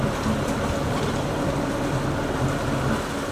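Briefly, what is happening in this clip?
A boat's engine running steadily, with wind and water noise over it.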